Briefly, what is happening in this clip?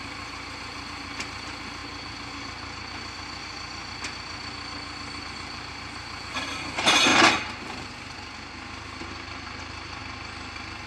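Tractor engine running steadily while its hydraulic timber crane handles pine logs.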